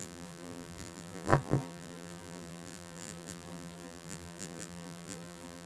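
Scissors snipping cotton knit fabric: faint, quiet blade clicks at irregular intervals, with two sharper clicks close together about a second in, the loudest sounds.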